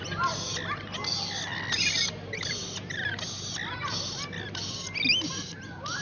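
Birds calling: high, scratchy chirps repeating about twice a second, with other whistled, gliding calls mixed in.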